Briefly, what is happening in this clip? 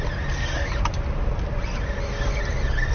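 Wind buffeting the microphone: a steady low rumble, with a few faint ticks above it.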